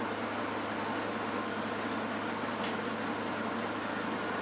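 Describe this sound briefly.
A small petrol engine running steadily, loud and at constant speed, driving a grinding machine that is milling dry corn cobs for feed.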